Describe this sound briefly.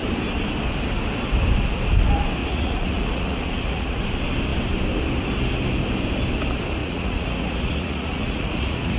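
Crickets chirring steadily in several high tones over a low wind rumble.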